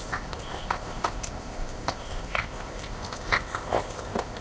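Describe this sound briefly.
Crunching of crumbly dry slate, bitten and crushed between fingers over a plastic tray: many irregular sharp crackles, with a faint steady hum underneath.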